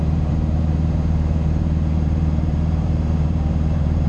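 Light aircraft engine running steadily in flight, heard from inside the cockpit as a constant low drone.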